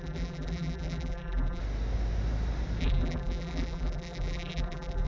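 A vehicle driving along a road: a steady low rumble of engine and road noise.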